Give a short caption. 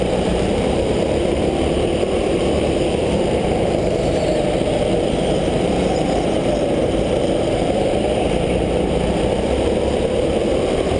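Go-kart engine running at speed, heard from the driver's helmet, its pitch rising and falling over and over as the kart accelerates and slows through the laps.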